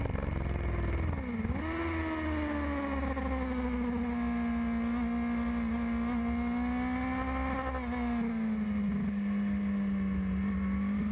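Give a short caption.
Suzuki GSX-R 600's inline-four engine running hard on track, heard from onboard with wind noise.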